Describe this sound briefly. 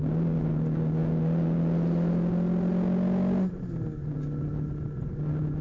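Renault Clio 172's 2.0-litre four-cylinder engine heard from inside the cabin under hard acceleration on track.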